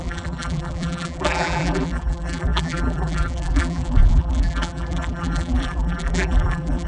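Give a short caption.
A shop towel rubbing and scrubbing the metal mounting face for the serpentine belt tensioner clean, in many short, irregular wiping strokes.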